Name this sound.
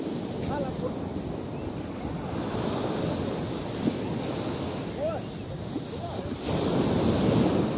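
ocean waves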